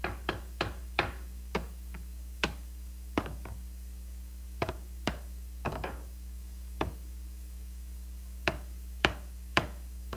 abyss ambience2
Me Scratching A Knife! But It’s In Kid’s Bedroom I Grabbed The Knife In The Kitchen
Abyss, Ambience, Dark, Darkness, Horror, Outer-Space, Pads, Scary